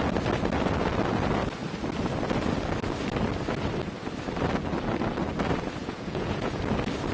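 Category 4 hurricane eyewall wind, with wind-driven rain, buffeting the microphone in a dense, loud rush that rises and falls in gusts. There is a brief dip about one and a half seconds in.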